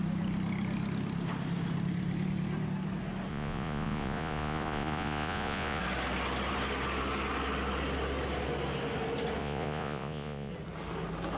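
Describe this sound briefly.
Heavy diesel truck engine running steadily under load at low speed, its pitch wavering slightly as it pulls.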